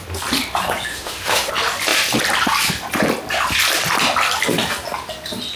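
Water splashing and sloshing in quick, irregular bursts.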